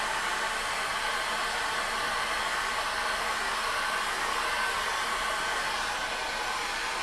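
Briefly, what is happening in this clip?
Handheld hair dryer blowing steadily: an even rush of air with a faint motor whine, drying a freshly brushed thin glaze of acrylic paint.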